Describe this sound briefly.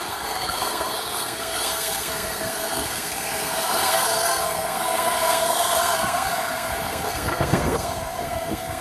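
Steam train on the move.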